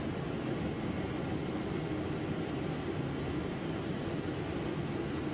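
Steady flight-deck noise inside a Boeing 777 cockpit: a constant rush of air and engine noise that holds even throughout.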